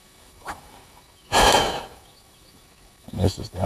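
A man sighing: one loud, breathy exhale lasting about half a second, about one and a half seconds in.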